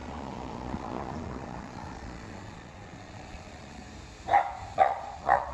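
Small dog barking four times in quick succession, about half a second apart, starting about two-thirds of the way in.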